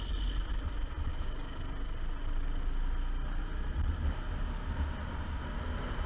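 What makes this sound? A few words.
go-kart engine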